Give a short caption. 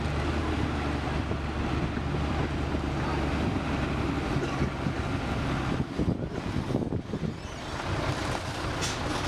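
Heavy diesel trucks, a Mitsubishi and a Hino FM260TI, running at low speed as they crawl past one after another, their engine note rising and falling.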